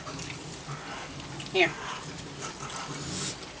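A crowd of raccoons eating at close quarters: faint scattered chewing, shuffling and small clicks, busiest in the second half.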